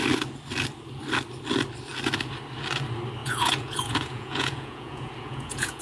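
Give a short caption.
Loose freezer frost crunching and scraping in many short, irregular crisp crunches, over a steady low hum.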